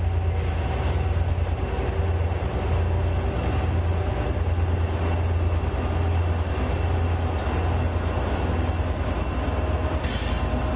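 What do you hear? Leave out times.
Diesel-electric freight locomotives, a pair of EMD GP39-2s, working a train with a deep, steady engine rumble.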